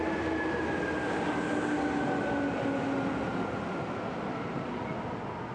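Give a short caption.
Seibu 2000 series electric train pulling into a station: wheels on the rails and a whine that falls steadily in pitch as the train slows.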